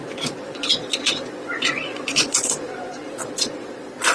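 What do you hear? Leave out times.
Irregular light clicks and taps of kitchen items being handled on a countertop.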